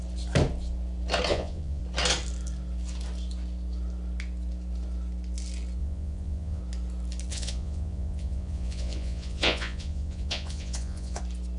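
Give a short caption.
Metal clanks and taps of a steel pipe clamp and a steel square being handled on a workbench.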